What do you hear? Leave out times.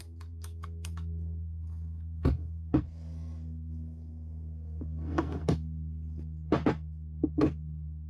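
Cordless drill's gearbox, chuck and plastic housing parts being handled: a run of quick clicks.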